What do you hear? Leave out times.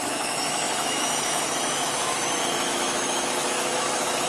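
Whirlpool AWM5145 front-loading washing machine on its spin cycle: a steady running noise with a motor whine that holds one pitch.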